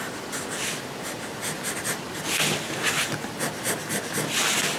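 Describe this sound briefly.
Pencil scratching on drawing paper in short, irregular strokes, faint.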